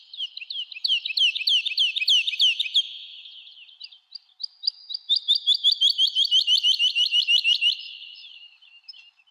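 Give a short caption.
Woodlark singing.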